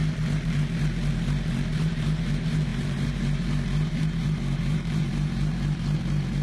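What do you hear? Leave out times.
Suzuki GSX-R1000 inline-four fired up through a short aftermarket slip-on silencer.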